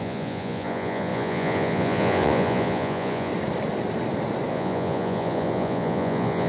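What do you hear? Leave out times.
Small waves breaking and washing up a pebble beach.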